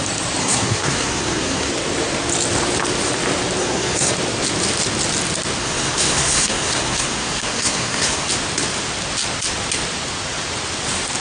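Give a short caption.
Wood campfire crackling: sharp, irregular pops and snaps over a faint steady hiss.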